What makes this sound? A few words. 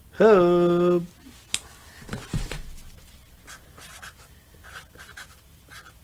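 voice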